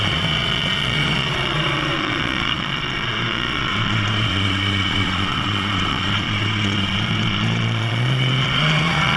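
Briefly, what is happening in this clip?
Yamaha R1's crossplane-crank inline-four engine at speed on track, its pitch climbing and falling again and again as it accelerates and slows for corners.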